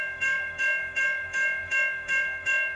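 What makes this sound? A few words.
crossing bell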